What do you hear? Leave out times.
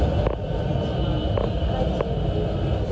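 Cabin sound of a 762 mm narrow-gauge electric train running along the line: a steady low rumble with a faint hum, broken by a few short sharp clicks.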